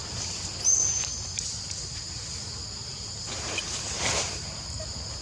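Steady high insect drone over a low outdoor rumble, with a short high chirp about half a second in and some faint rustling near the middle.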